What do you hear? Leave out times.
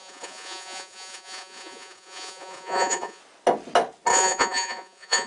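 Cast-iron pulley being slid by hand onto a lathe spindle: metal scraping and rubbing.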